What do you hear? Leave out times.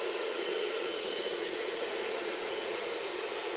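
Electric hand mixer running steadily with its beaters deep in a bucket of liquid soap, churning it to dissolve lumps.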